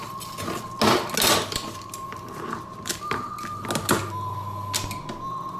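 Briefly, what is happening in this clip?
Chef's knife chopping through whole barramundi on a wooden cutting board: a string of sharp knocks of the blade hitting the board.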